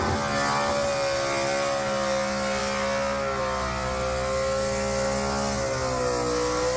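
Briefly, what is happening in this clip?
Supercharged burnout car's engine held at high revs while the rear tyres spin, with a noisy haze of tyre scrub. The revs dip briefly and climb back a few times.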